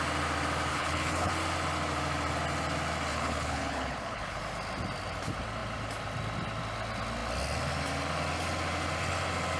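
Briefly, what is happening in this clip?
1996 Komatsu WA180 wheel loader's Cummins 5.9L six-cylinder turbo diesel running steadily with a deep hum.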